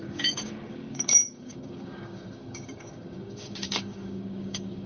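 Metal pieces clinking and knocking a few times, the loudest knock about a second in, over a steady low hum.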